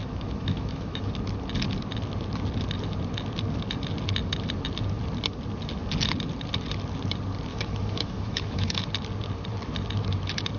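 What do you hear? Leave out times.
Ride noise picked up by a camera mounted on a moving bicycle on a paved trail: a steady rumble of tyres and wind on the microphone, with frequent irregular clicks and rattles as the bike goes over bumps.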